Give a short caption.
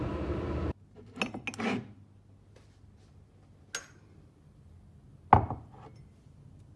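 Kitchen sounds.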